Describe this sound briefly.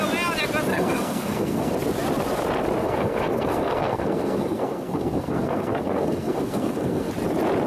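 Steady wind on the microphone over small waves washing in the shallows at the water's edge.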